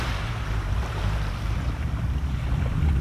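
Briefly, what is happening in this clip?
Small waves washing up onto a sandy beach.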